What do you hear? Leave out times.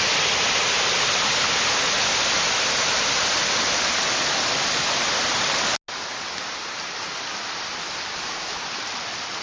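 Mountain stream rushing over rocks and small rapids, a loud, steady rush of water.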